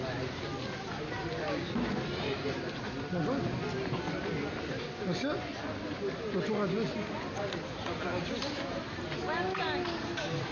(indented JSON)
{
  "title": "Av. Capart, Jette, Belgique - Flea market ambience",
  "date": "2022-05-26 13:30:00",
  "description": "Ambiance brocante.\nTech Note : SP-TFB-2 binaural microphones → Olympus LS5, listen with headphones.",
  "latitude": "50.89",
  "longitude": "4.32",
  "altitude": "40",
  "timezone": "Europe/Brussels"
}